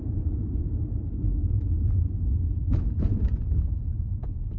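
Steady low rumble of a car driving, heard from inside the cabin, with a couple of sharp knocks about three seconds in.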